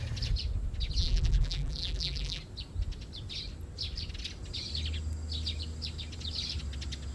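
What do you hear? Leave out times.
Birds chirping, with wind rumbling on the microphone.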